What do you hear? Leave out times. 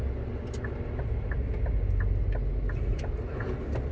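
Lorry engine running under way, heard from inside the cab.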